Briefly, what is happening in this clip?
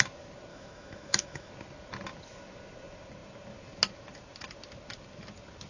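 Small sharp clicks and taps of metal tweezers and tools against the diecast body and tiny parts of a scale model car, scattered irregularly, a dozen or so, over a faint steady hum.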